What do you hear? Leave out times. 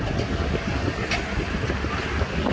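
Wind buffeting the microphone over a steady low engine rumble and roadside traffic.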